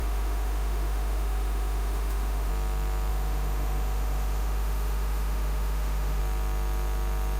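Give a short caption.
Steady low electrical hum with hiss from the recording, and a few faint mouse clicks as layer styles are picked.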